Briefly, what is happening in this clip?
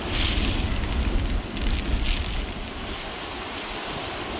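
Thousands of matches in a match-built volcano flaring at once with a loud, steady rushing roar.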